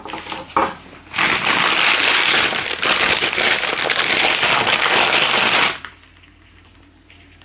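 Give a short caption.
Plastic food wrapping crinkling and rustling as groceries are unpacked by hand, with glass jars and a glass food container clinking and knocking on a countertop.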